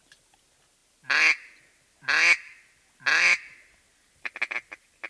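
Mallard-style quacking: three loud, drawn-out quacks about a second apart, then a quick run of short quacks.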